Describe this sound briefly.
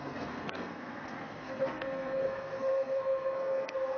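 Inside a 1996 Scania CN113CLL city bus under way: a steady whine, the audible rear axle this bus was known for.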